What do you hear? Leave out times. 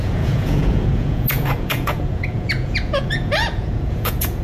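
Caged rose-ringed parakeets giving a run of short squeaky chirps whose pitch slides up and down, mixed with sharp clicks.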